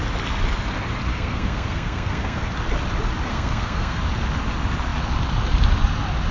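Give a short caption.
Wind buffeting the microphone outdoors, a gusty low rumble over a steady background hiss of open-air ambience.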